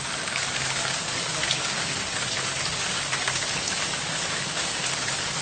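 Water falling in streams from a ceiling water-curtain fountain and splashing down: a steady rain-like hiss with scattered sharp drop ticks.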